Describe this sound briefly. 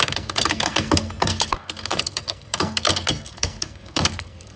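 A car tyre rolling over and crushing plastic toys and bottles: several bursts of rapid, sharp cracks and snaps of breaking plastic, with a low steady rumble from the car between the bursts.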